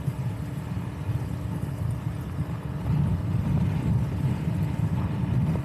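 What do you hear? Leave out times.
A motorbike running steadily along a dirt road, with wind rumbling on the microphone.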